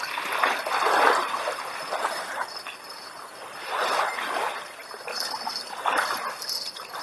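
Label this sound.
waves lapping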